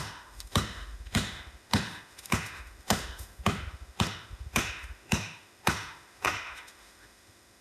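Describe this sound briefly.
An axe chopping chips off a piece of split firewood.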